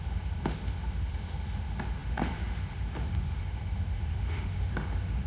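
Steady low hum of a large gymnasium's room noise, broken by four short sharp knocks, the loudest near the end.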